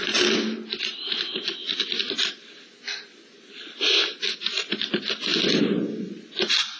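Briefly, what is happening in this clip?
Keys of a handheld calculator being pressed: sharp clicks in several quick runs, with some handling noise.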